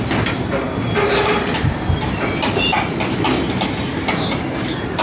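Caged mockingbirds: an irregular run of short, sharp clicks with a few brief chirps.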